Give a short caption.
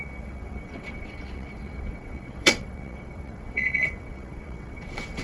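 Top-loading washing machine's control panel beeping as its buttons are pressed.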